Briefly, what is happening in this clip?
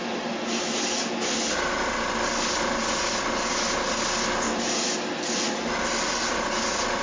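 Gravity-feed airbrush spraying primer, hissing in many short bursts as the trigger is pulled and released.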